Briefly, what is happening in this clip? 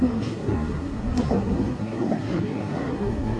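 Electric commuter train running along the line, heard from inside the passenger car: a steady rumble of wheels and running gear on the rails.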